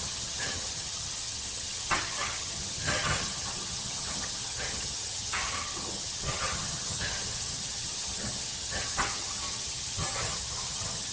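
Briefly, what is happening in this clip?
Standing Harz narrow-gauge 2-10-2T steam locomotive 99 7241-5 hissing steadily as it vents steam.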